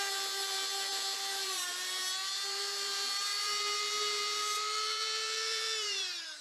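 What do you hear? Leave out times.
Dremel-type rotary tool with an abrasive cut-off disc spinning at a steady high whine while cutting through a model railway rail.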